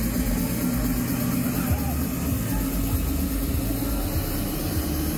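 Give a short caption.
A Krake octopus fairground ride running: a loud, steady low rumble of its machinery under a noisy wash.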